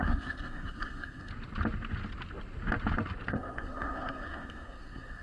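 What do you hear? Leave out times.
Mountain bike ridden fast down a dirt trail: a steady rush of tyre and wind noise.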